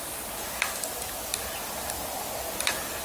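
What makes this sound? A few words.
ticks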